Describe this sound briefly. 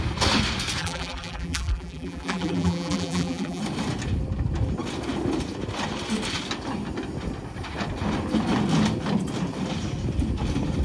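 Kobelco crawler excavator running, its diesel engine and hydraulics working steadily while the bucket scrapes and knocks through broken concrete and rebar, with repeated clatters and clanks.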